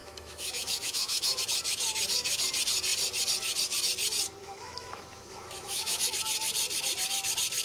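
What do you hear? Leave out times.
Rusty yanagiba sashimi-knife blade being ground on a coarse whetstone in rapid, even back-and-forth strokes: a wet, gritty scraping, in four bouts broken by short pauses, as deep rust is worked off the steel.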